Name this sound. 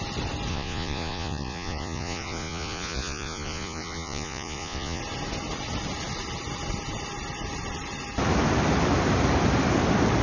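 floodwater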